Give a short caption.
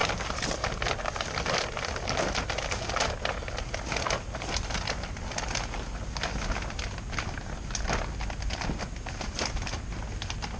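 Shrink-wrap plastic film crinkling and rustling by hand as it is pulled, folded into pleats and tucked under the perimeter strap along the boat's hull.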